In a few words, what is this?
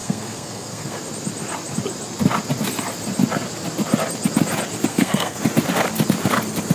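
horse hooves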